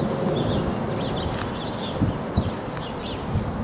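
A distant freight train rumbling away with uneven wheel knocks, while a small bird chirps over it with quick high notes repeated about twice a second.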